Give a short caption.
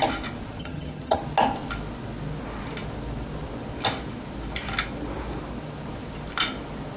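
A dozen or so faint, irregular sharp ticks of a hobby knife blade nicking away thin PLA strings from a small 3D-printed figure; these are stringing left by the many retractions in the print.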